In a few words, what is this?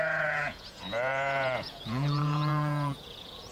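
sheep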